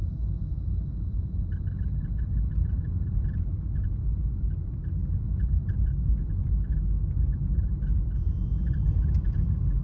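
Steady low road and tyre rumble of a car driving, heard from inside the cabin.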